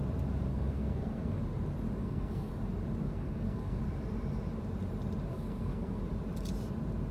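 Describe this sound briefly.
A car driving on city streets: a steady low rumble of engine and road noise, with a few faint clicks.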